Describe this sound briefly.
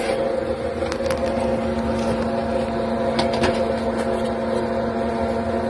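Small square cooling fan inside a cake display fridge running with a steady, even hum, with a few light ticks of handling.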